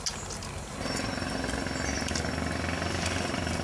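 A faint, steady low mechanical hum, like an engine running at a distance, setting in about a second in, after a single sharp click near the start.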